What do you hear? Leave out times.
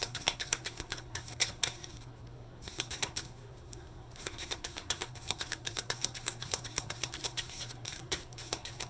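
A deck of oracle cards being hand-shuffled: a rapid patter of card edges clicking and slapping, in spells with short pauses between, over a steady low hum.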